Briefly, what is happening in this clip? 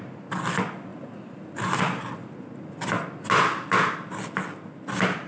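Kitchen knife slicing a red onion into thin slices on a cutting board.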